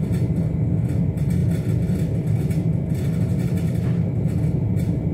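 Hands squeezing and working sticky bread dough on a countertop: soft, irregular squelching, over a steady low hum.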